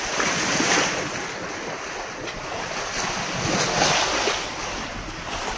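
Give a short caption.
Water rushing and swishing along the hull of a classic sailing yacht under way on a calm sea, rising and falling in a few surges, with wind buffeting the microphone.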